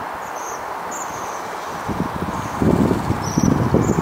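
Bohemian waxwings giving short, high-pitched trilling calls, one after another. About three seconds in, a louder low rustling, crackling noise sets in.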